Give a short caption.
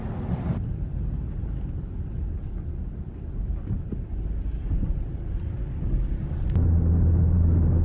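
Car driving, heard from inside the cabin: a steady low engine and road rumble.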